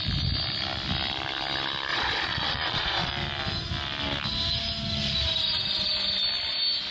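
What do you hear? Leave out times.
Electric RC helicopter in flight, its motor and rotors giving a whining hum that rises and falls in pitch and loudness as it moves and changes load.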